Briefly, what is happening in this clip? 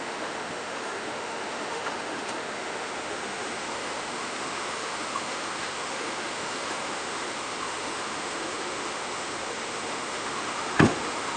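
Steady rushing hiss of water flowing in a concrete-walled urban river.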